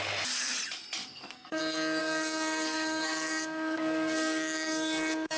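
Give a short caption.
Woodworking machines running and cutting pine boards, a sliding miter saw and a thickness planer.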